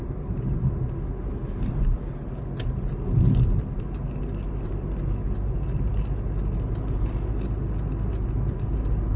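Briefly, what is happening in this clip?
Steady engine and road rumble heard inside the cabin of a moving vehicle.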